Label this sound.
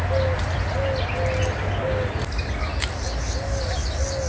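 dove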